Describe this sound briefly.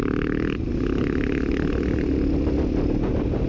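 CCM 604 supermoto's Rotax single-cylinder four-stroke engine pulling along under way, its pitch climbing and dropping back several times as the rider accelerates and shifts gear. Heavy wind rumble on the bike-mounted microphone.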